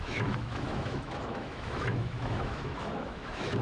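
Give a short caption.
Rowing shell moving fast through the water.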